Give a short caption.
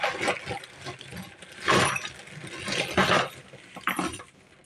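A black plastic bin bag rustling and crinkling in irregular bursts, with costume jewellery (metal bangles, bead necklaces) clattering and clinking as it is tipped out onto a table.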